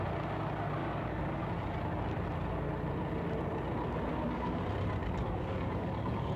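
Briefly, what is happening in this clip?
Heavy engine of a front-loader tractor running steadily.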